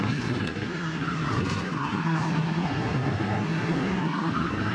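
Police car siren wailing: the pitch climbs, falls slowly over about three seconds and climbs again near the end, over the steady engine and road noise of the squad car in pursuit.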